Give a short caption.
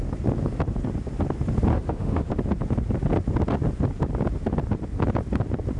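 Wind buffeting the microphone in irregular gusts aboard a ship under way. The noise is heaviest at the low end.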